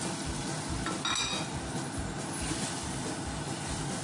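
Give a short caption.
Cookware handling as cooked tomatoes are tipped from a steel frying pan onto a ceramic plate on a gas stove grate.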